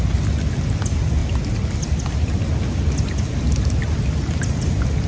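Steady rain falling on a lake's surface, with scattered single drops ticking sharply over the even hiss.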